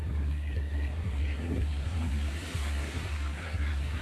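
Wind buffeting a phone microphone on a beach: a steady low rumble over the wash of surf, with faint voices in the background.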